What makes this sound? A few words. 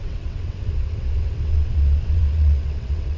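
rumble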